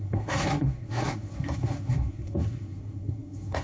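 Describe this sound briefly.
A spatula scrapes thick cooked dough across a nonstick pan, and the utensil and a plastic plate knock sharply against the pan a few times. A low steady hum runs underneath.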